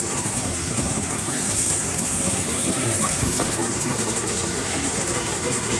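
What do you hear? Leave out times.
Fishing boat's engine running steadily as a low rumble.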